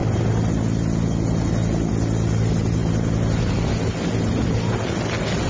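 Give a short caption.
Helicopter running: a loud, steady drone of engine and rotor.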